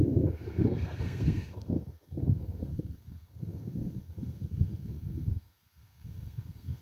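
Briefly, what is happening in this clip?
Wind buffeting the microphone in uneven gusts.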